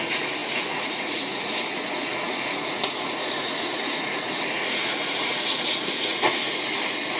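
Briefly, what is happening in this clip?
Handheld kitchen blowtorch flame hissing steadily while it caramelizes the sugar topping of a crème brûlée, with a couple of brief clicks.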